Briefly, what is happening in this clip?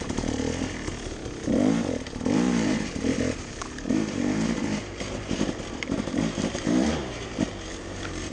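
Dirt bike engine revving up and down again and again as the throttle is worked while riding.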